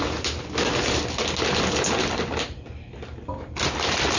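Chocolate chips poured from a plastic bag into a stainless steel mixing bowl: a rapid rattle of small ticks with the bag crinkling. It stops for about a second around three seconds in, then starts again.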